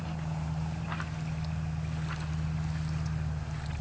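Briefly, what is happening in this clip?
Steady low drone of a motorboat engine running out on the water, growing slightly louder.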